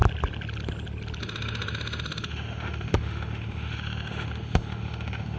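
Chorus of frogs giving rapid, pulsing trills that swell and fade, over a steady low hum, with a few sharp clicks, three of them close together near the start.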